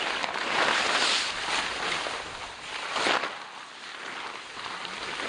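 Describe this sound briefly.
Nylon tent rainfly rustling and flapping as it is shaken out and thrown over the inner tent.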